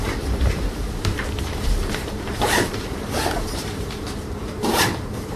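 Bags being handled: a few short rustling, zip-like swishes, four clear ones in the second half, the loudest right at the end.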